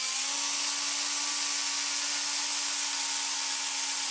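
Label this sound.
angle grinder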